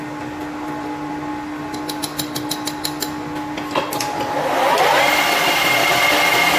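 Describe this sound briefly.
Metal lathe: a quieter steady hum.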